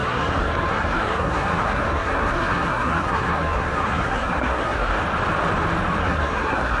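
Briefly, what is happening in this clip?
Steady road and tyre noise of a car driving at highway speed, heard inside the cabin through a dashcam's microphone.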